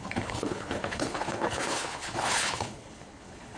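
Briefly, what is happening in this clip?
Cardboard retail box being opened and handled, with the inner compartment box sliding out.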